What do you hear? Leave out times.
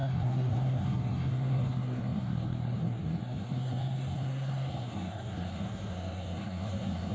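John Deere tractor's diesel engine running steadily under load while it drives a rotary tiller through flooded paddy mud.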